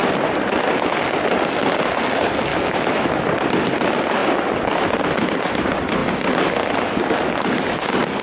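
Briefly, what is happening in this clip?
Many fireworks and firecrackers going off at once: a continuous din of overlapping bangs and crackling with no pause.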